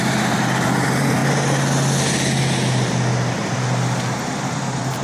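A white SUV driving through the intersection and away: engine hum and tyre noise, loudest about two seconds in, then fading.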